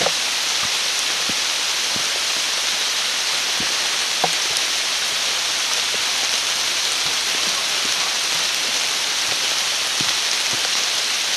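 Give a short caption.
Steady rain falling in a forest, an even hiss, with occasional sharp taps scattered through it.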